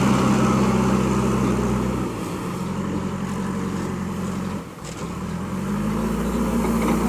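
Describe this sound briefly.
JCB backhoe loader's diesel engine working under load, its revs rising and falling several times as the loader digs and lifts.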